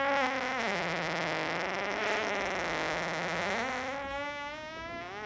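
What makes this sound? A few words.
fart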